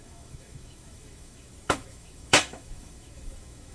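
Two sharp knocks about two-thirds of a second apart, the second louder, while the last of a dry chai tea mix is tipped into a glass jar.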